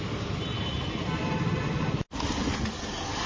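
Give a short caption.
Hero Glamour Xtech's 125 cc single-cylinder engine running as the motorcycle moves slowly.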